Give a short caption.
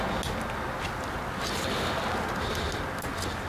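Small plastic clicks and taps as a spudger and gloved fingers work ribbon-cable connectors on a laptop motherboard, with a few sharper clicks as the connectors are pressed home.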